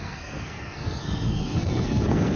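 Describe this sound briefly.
Walkera F210 racing quadcopter's brushless motors and propellers whining in flight, the pitch gliding up and down with the throttle over a rushing noise.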